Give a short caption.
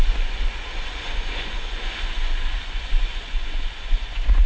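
Ocean surf washing and foaming over shoreline rocks in a steady hiss, with wind gusting on the microphone in repeated low rumbles.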